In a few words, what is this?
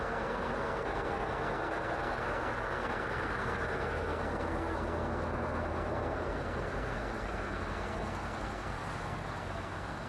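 truck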